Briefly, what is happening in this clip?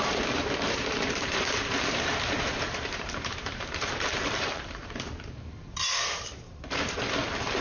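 Rustling of a sack of rice and its plastic liner and dry basmati rice being poured into a rice cooker's inner pot.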